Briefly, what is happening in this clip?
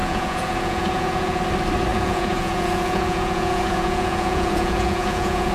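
Aircraft towing tractor running steadily while it tows an airliner, heard from the cab: an even engine rumble with a steady whine held over it.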